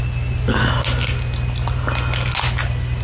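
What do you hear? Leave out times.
Cooked lobster shell being cracked and snapped apart by hand.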